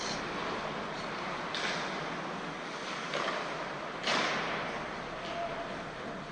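Hockey skate blades scraping on the ice in several short strokes, the loudest about four seconds in, over the steady noise of the rink.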